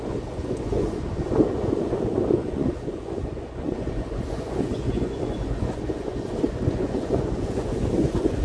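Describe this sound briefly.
Wind gusting on the microphone on the deck of the passenger ship KM Leuser under way, over a steady rush of sea and ship noise.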